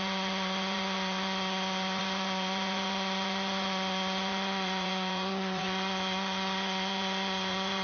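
Single-chamber reed-valve pulsejet engine running on gasoline: a seriously loud, steady buzzing drone held at one constant pitch, with no change in speed.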